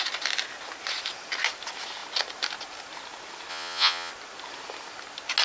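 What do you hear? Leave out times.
Origami paper (TANT paper) rustling and crinkling as hands fold and press creases.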